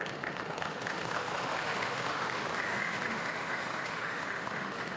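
An audience breaking into applause: many hands clapping, starting suddenly and swelling over the first couple of seconds, then holding steady.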